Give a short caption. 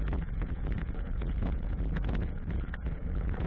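Heavy wind buffeting and handling rumble on a bike-mounted action camera's microphone, with frequent knocks and rattles as a knobbly-tyred mountain bike rolls over uneven stone paving slabs.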